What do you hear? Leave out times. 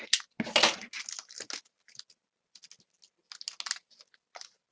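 Trading cards handled by hand, with a foil card pack: irregular light clicks and flicks of card stock and short crinkling rustles of the wrapper.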